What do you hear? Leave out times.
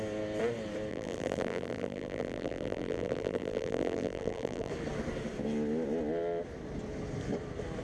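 Off-road motorcycle engine heard from on board, revving up and falling back again and again under throttle and gear changes.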